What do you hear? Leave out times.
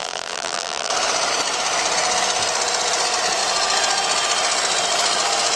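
Gauge 1 model train running on the layout track: a steady, fast mechanical chatter from its drive and wheels.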